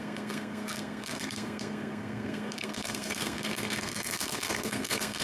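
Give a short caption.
Plastic packaging of drawing supplies being handled and unwrapped by hand.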